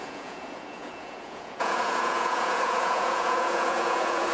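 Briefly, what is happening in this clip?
A Class 66 diesel locomotive running past on the main line.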